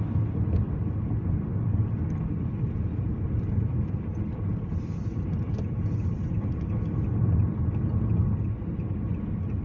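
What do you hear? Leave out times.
Road noise inside a moving car's cabin: a steady low rumble of engine and tyres, with a few faint ticks.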